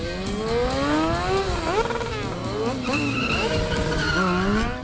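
Stunt motorcycle engine revving hard, its pitch climbing and dropping back several times, with tyres skidding on the tarmac.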